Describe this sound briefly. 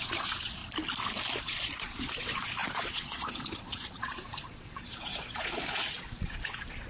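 Shallow river water splashing and trickling over stones as a dog and a person wade through it, with many small irregular splashes.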